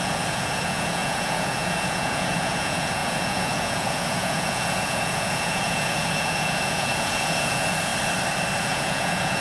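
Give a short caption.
Regional jet engines running at low power: a steady rushing roar with a constant high-pitched whine.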